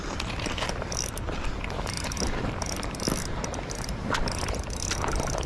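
A 2021 Shimano Vanquish 1000SSSPG spinning reel working in short, repeated bursts as a hooked brown trout is played and brought in.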